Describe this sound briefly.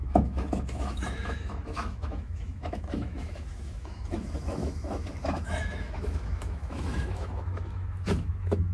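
Headliner fabric rustling and rubbing as it is pulled taut and smoothed by hand, with a few light knocks.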